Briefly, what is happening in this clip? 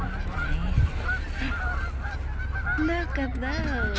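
A large flock of Canada geese honking, many short calls overlapping in a continuous chorus.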